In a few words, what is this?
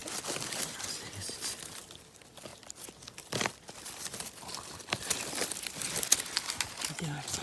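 leaf litter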